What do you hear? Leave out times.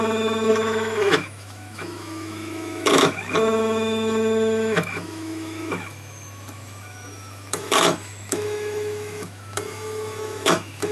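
Stepper motor, driven by an Allegro A4983 driver board, running a lead screw in short bursts with a steady pitched whine.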